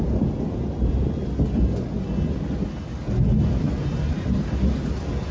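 Thunder rumbling low, with a louder roll about three and a half seconds in, then dying away toward the end.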